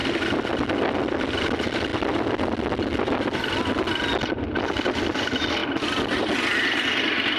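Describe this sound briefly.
Steady engine and road noise of a moving vehicle, heard from on board.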